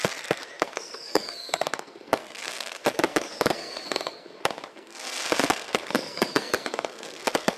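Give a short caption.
Fireworks display: aerial shells going off in a rapid string of sharp bangs and crackling.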